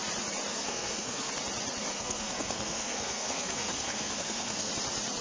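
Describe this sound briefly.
Steady hiss of air blowing from a hose nozzle aimed at the skin being treated with a tattoo-removal laser.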